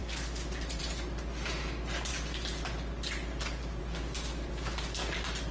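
Chocolate-bar wrapper crinkling as it is twisted and picked at, hard to open, in many short irregular crackles over a steady low hum.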